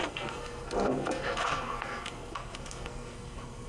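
Scattered sharp clicks and knocks from a crossbow being handled and worked on, echoing off bare walls.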